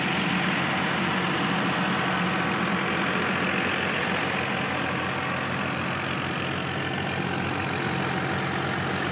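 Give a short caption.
Fiat 480 tractor's diesel engine running steadily at constant speed, belt-driving a threshing machine, engine and thresher sounding together as one steady mechanical din.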